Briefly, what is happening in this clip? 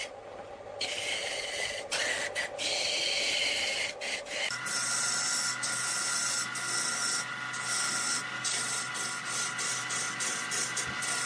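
Electric wood lathe running while a hand-held gouge cuts the spinning wooden vase blank: a steady motor hum under the noisy hiss of shavings peeling off the wood.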